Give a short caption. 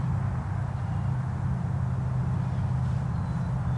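STH-10 tornado siren's rotor still spinning as it coasts down after shutdown, giving a low steady hum over a rough rumble.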